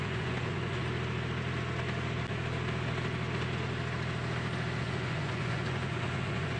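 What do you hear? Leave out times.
John Deere tractor's diesel engine running steadily under load while pulling a rotary tiller through wet mud.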